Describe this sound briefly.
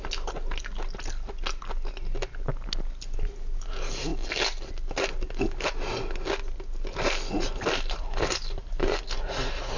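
Close-miked eating sounds: wet chewing of raw shrimp and flying-fish roe, with dense, irregular crackling and popping as the tobiko bursts. At times a plastic spoon scrapes across the tray.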